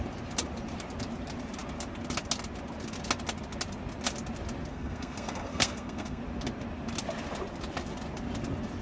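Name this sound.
campfire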